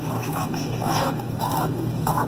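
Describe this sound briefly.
Fingers working at the rim of a round tin of dip tobacco to open it, a series of faint, short scratchy scrapes and rustles.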